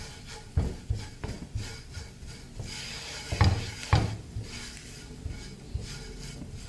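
Silicone spatula with a wooden handle stirring and scraping onions and spices across a non-stick frying pan: a string of short, irregular scraping strokes over a faint sizzle as the spices are lightly roasted in oil.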